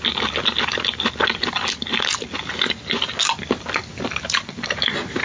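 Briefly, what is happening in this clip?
Close-up chewing of a mouthful of loaded tater tots: a steady run of soft crunches and wet mouth clicks.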